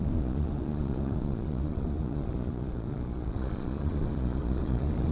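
Steady wind noise on the microphone over the wash of sea waves against the rocks.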